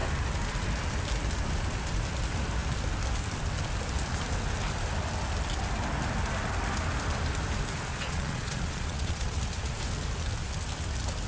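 Maple sap at a rolling boil in a steel evaporator pan: a steady, rain-like bubbling hiss with a low rumble underneath, fading out near the end.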